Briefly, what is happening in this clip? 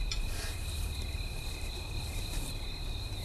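Crickets chirping in a steady, unbroken trill over a low steady hum.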